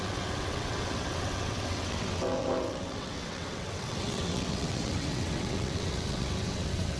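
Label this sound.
freight train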